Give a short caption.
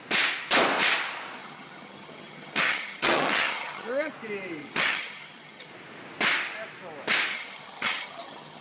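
Semi-automatic pistol shots, about a dozen at irregular intervals, some in quick pairs, each echoing off the walls of an indoor shooting range.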